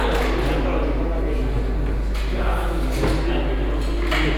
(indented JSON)
{
  "title": "Power Station of Art, Shanghai - Works erection test",
  "date": "2013-12-02 16:27:00",
  "description": "Voice conversations between staff, Construction workers are arranged exhibition, the third floor, Binaural recording, Zoom H6+ Soundman OKM II (Power Station of Art 20131202-3)",
  "latitude": "31.20",
  "longitude": "121.49",
  "altitude": "16",
  "timezone": "Asia/Shanghai"
}